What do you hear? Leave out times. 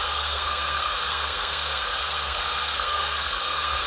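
Handheld belt sander running against the wooden stem of a skin-on-frame canoe, a loud steady motor whine with belt-on-wood noise.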